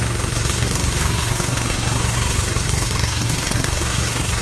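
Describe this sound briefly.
Inboard engine of a motorised outrigger boat (bangka) running steadily under way, a loud, unbroken drone.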